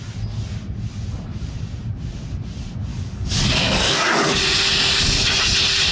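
Sandpaper on a hand sanding block rubbing back and forth over glazing putty on a car body panel, in quiet repeated strokes. About three and a half seconds in, a compressed-air blow gun hisses loudly with a faint steady whistle, blowing the sanding dust off the panel; it cuts out briefly near the end and starts again.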